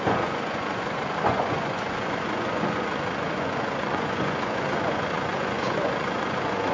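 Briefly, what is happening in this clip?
Slow-moving cars: a steady engine and road hum, with a few short clicks and knocks scattered through.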